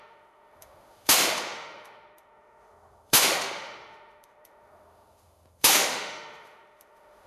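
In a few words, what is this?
pistol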